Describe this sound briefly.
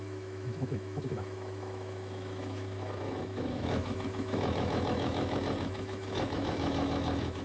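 Milling machine running with its cutter nibbling into a cast iron piston.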